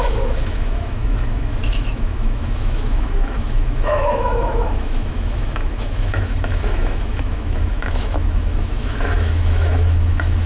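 Hands sweeping mint leaves, green chillies and fennel seeds off a plate into a steel mixer jar: scattered light clicks and scrapes as they drop in, over a steady low hum.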